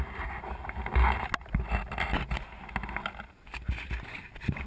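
An action camera being handled and moved: irregular knocks, rubbing and clicks against its housing, with a loud click about one and a half seconds in, over low rumble from wind buffeting the microphone.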